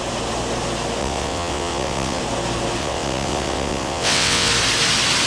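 Small waterfall pouring into a rocky plunge pool: a loud, steady rush of falling water. The higher hiss thins about four seconds in.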